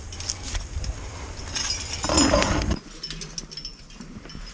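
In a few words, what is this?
climbing gear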